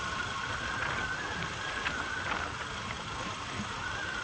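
Motorcycle engine running steadily while riding along a road, with road and wind noise.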